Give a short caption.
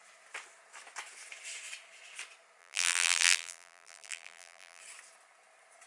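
Freshly sharpened kitchen knife slicing through a sheet of printed paper, a paper test of its edge. Two longer slicing hisses come first.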